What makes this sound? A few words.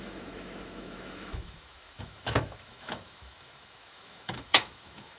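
car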